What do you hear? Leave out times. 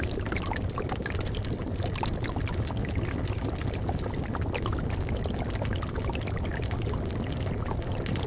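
Cauldron of liquid bubbling steadily, a dense, even stream of small pops and gurgles, with a wood fire crackling beneath it.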